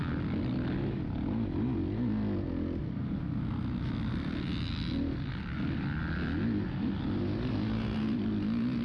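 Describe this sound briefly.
Dirt bike engine heard from on board while riding a motocross track, its pitch rising and falling as the throttle opens and closes.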